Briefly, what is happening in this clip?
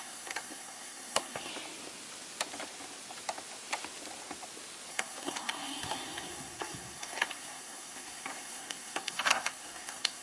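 Scattered small clicks and taps of a precision screwdriver on screws and laptop parts as hinge screws are worked loose, at irregular intervals.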